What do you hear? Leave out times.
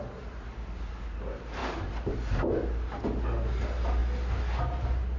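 Reproduction folding field bed's wooden frame being taken down and folded up: a run of wooden knocks and clunks from the rails and joints, starting after a quieter stretch.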